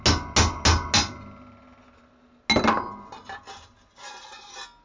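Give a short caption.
A Dremel rotary tool whines as it grinds at the welds inside a steel scooter expansion chamber.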